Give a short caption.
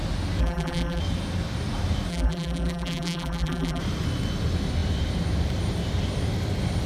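Steady low background rumble, even throughout, with no distinct events.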